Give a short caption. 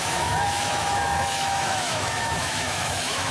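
Several demolition derby cars' engines running over a continuous loud din, with shouts and calls from a crowd rising and falling over it.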